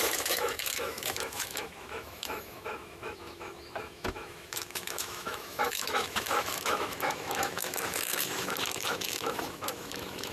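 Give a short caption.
Golden retriever panting close by, with scattered clicks and rustles.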